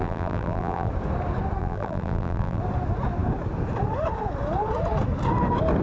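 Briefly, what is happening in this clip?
Pro Boat Zelos 36 twin RC catamaran's twin brushless motors whining, the pitch wavering up and down as the hull hops across choppy water.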